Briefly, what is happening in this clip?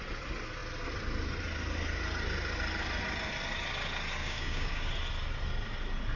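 Street traffic: a motor vehicle's engine rumbling steadily, with tyre and road noise on top.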